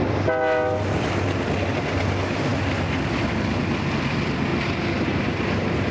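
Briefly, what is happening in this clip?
BNSF freight train passing.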